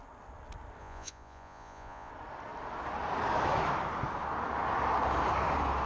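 A road vehicle passing: engine and tyre noise swelling to a peak about four seconds in and staying loud to the end. There is a single sharp click about a second in.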